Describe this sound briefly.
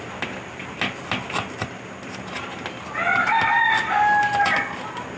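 Serrated knife cutting tomato slices on a plastic plate, a scatter of faint clicks and taps.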